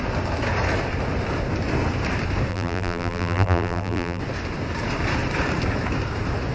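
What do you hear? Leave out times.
Steady, loud rushing of water spray and waves along a fishing boat's hull while it is under way, over a low rumble.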